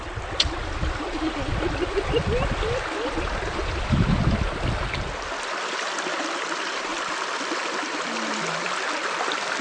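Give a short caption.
Shallow river running over rocks: a steady rush of flowing water.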